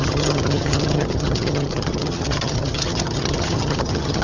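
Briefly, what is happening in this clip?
Rain and gusty wind from a thunderstorm: a steady rushing noise with a heavy low rumble of wind on the microphone and many small drop ticks.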